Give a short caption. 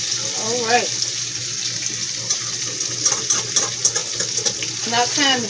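Green tomato slices and catfish frying in hot grease in pans on the stove: a steady sizzle.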